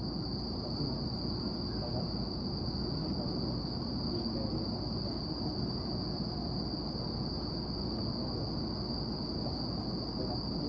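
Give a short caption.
Crickets chirring in one unbroken high-pitched trill over a low background rumble.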